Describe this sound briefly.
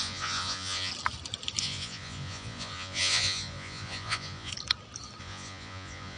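Soft crunches, clicks and rustles close to the microphone from macaques moving and handling things around it, scattered unevenly, with a few louder bursts of rustling. A faint steady tone sits underneath.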